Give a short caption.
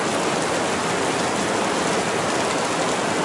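Heavy rain falling steadily, an even hiss with no thunder or separate gusts standing out.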